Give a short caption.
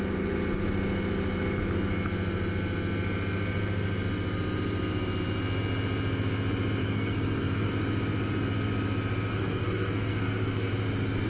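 Ultralight gyrocopter's engine and propeller running steadily in cruise flight, heard from the open cockpit: a constant low drone with a few steady higher engine tones over rushing airflow.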